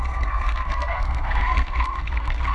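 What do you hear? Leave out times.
A 1/10-scale 4WD RC car's motor and drivetrain whining, the pitch repeatedly rising as it accelerates and dropping as it lets off, over a heavy low rumble from the onboard camera moving with the car, with scattered sharp knocks.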